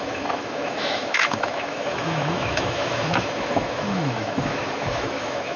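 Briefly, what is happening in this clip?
A steady high-pitched chirring of crickets or other insects. Scattered short sharp clicks and light splashes sound over it.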